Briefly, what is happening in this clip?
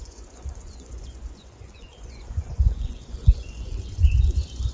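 Birds chirping and a steady, high insect chirring.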